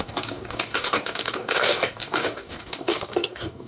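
A bread knife sawing through a crusty loaf, the crust crackling and clicking under the blade, followed by the crackle of a clear plastic clamshell being handled and opened. There is a loud crackle about two seconds in and another near three seconds.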